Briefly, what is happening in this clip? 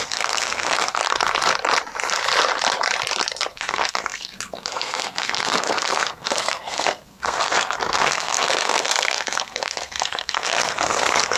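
Plastic wrapping of a pack of cotton pads being squeezed and crinkled in the hands.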